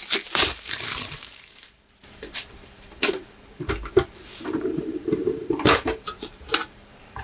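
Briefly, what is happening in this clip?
Plastic shrink wrap being torn and peeled off a Pokémon card tin, crackling and crinkling in irregular bursts with short pauses.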